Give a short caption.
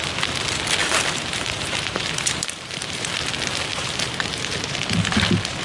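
Small wood fire of twigs crackling, with many sharp pops over a steady hiss, burning in and around a metal tin.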